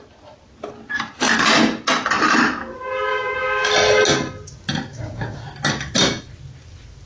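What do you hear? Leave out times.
Kitchen dishes and utensils being handled: a string of sharp clinks and knocks, with a couple of short ringing tones.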